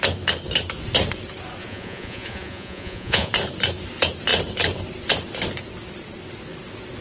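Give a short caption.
Metal wok ladle and spatula clanking and scraping against a large iron wok as fried noodles are tossed, in five quick bouts of several strikes each, with a steady noise underneath.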